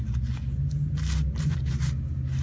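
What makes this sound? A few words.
toothbrush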